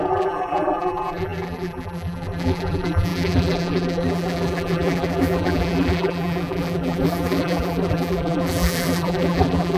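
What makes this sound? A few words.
freight train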